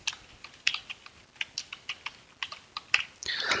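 Computer keyboard being typed on, a quick, irregular run of keystroke clicks as a short phrase is entered.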